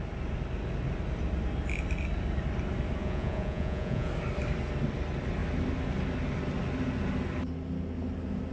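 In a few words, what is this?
boat engine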